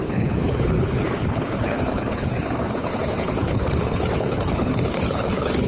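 Low, steady rumble of street traffic, with a Hiroshima Electric Railway streetcar rolling through the intersection, with no wheel squeal.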